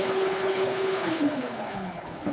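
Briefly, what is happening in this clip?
Shop vac running steadily with a high motor whine and rush of air, sucking leftover water out of the bottom of a drained toilet tank.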